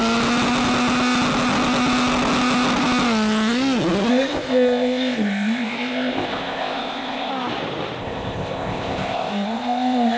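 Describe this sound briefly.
Ford Puma Rally1 cars' turbocharged 1.6-litre four-cylinder engines revving hard on gravel.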